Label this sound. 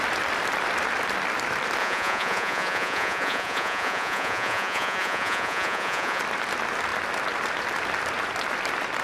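audience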